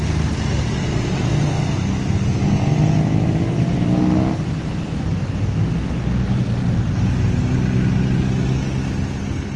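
Lorry engine and road traffic passing close by, the engine pitch rising as it accelerates about two and a half to three and a half seconds in, then the traffic noise fading near the end.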